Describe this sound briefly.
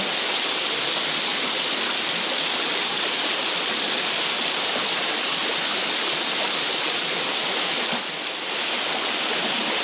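Shallow, fast river water rushing steadily over stones and around a stone wall.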